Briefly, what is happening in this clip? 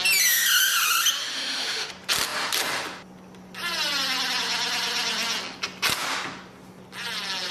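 Cordless drill running in three bursts, drilling countersunk pilot holes in a poplar board: a whine whose pitch sags and recovers as the bit cuts in the first burst. Sharp clicks come between the bursts.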